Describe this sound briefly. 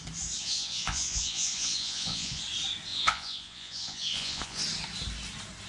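Wooden rolling pin rolling maida dough out on a round rolling board, with a dozen or so irregular knocks and clicks as the pin and board bump together. Birds chirp steadily in the background.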